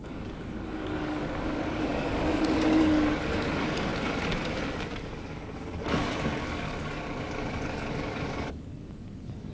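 A car's engine and tyres, swelling as it approaches to its loudest about three seconds in, then easing off. A second stretch of car noise starts abruptly about six seconds in and cuts off suddenly about eight and a half seconds in.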